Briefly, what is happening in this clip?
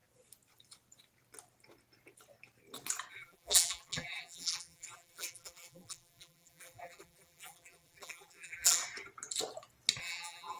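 A person biting and chewing a grilled chicken bacon ranch flatbread, faint wet mouth clicks and crackles in irregular clusters with quieter pauses between.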